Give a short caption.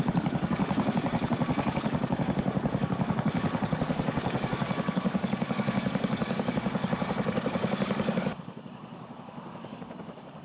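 CH-47 Chinook tandem-rotor helicopter hovering close by, its rotor blades beating rapidly under a steady high turbine whine.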